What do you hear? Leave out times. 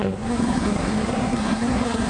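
DJI Phantom quadcopter's motors and propellers buzzing steadily, recorded from a camera on the drone, with strong wind noise on the microphone.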